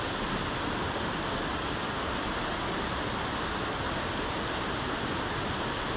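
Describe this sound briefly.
Fast mountain stream rushing over rocks in white-water cascades, a steady loud noise of water.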